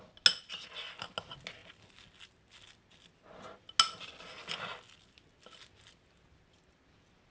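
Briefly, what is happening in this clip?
Metal spoon scraping and clinking against a ceramic bowl while stirring a thick, chunky spread.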